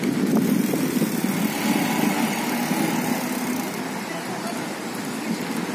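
A car engine running nearby, a steady low hum that eases off slightly partway through.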